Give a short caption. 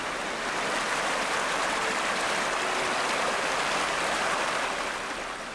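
River water rushing over rocks in a shallow, stony riffle.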